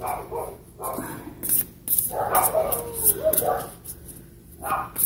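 Dogs barking in several faint short bouts, the longest one a little past the middle: a small house dog set off by the big dogs next door.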